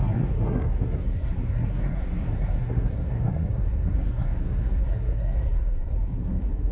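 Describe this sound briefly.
C7 Corvette Grand Sport's LT1 V8 heard from inside the cabin, driven hard on track.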